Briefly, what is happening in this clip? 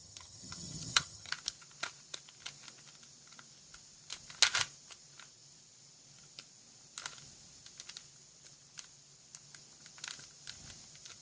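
Plastic pieces of a 4-layer Super Square Star twisty puzzle clicking and clacking as its layers are turned by hand, irregular.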